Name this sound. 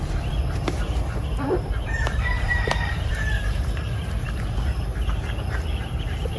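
chicken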